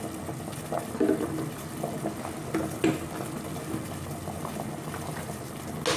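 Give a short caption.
Pot of pork broth boiling in a stainless steel pot, a steady bubbling, with a few sharp clicks of a utensil against the pot.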